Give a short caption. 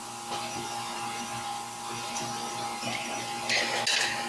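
Small clicks and handling noises as a sensor is worked loose and pulled off an engine's cylinder head by hand.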